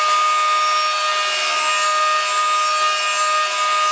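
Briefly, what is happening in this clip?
A few faint taps from hand work.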